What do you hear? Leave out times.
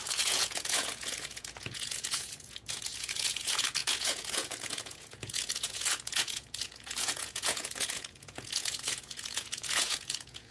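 Foil-wrapped Topps Chrome baseball card packs being torn open one after another, the wrappers crinkling and tearing in quick repeated bursts.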